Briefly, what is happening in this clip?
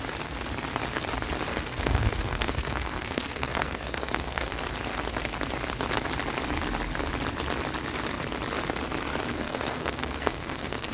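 Heavy rain falling on floodwater and foliage: a steady hiss of countless drops pattering on the water surface.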